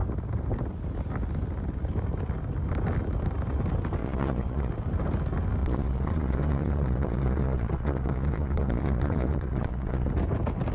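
Strong wind buffeting the microphone of a camera held out of a moving car's open window: a dense, steady low rumble of rushing air, with vehicle noise beneath.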